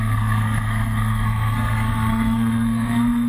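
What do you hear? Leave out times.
Kawasaki ZRX's inline-four engine accelerating up through the gears, its note climbing in steps with each shift.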